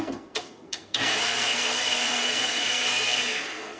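Ninja personal blender blending pancake batter. The motor starts suddenly about a second in after a few knocks from handling the cup, runs steadily with a high whine, then winds down near the end.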